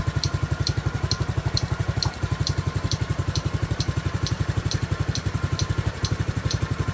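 Honda Super Cub 50 (AA04) single-cylinder four-stroke engine idling steadily with an even low putter. A faint high tick comes about three to four times a second.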